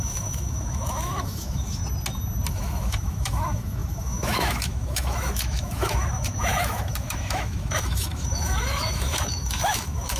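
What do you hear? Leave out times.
Small electric motor of an Axial Jeep Wrangler RC rock crawler whining in short spurts that rise and fall in pitch as it crawls, with many small clicks and crackles from the tyres and chassis on dry leaves and logs.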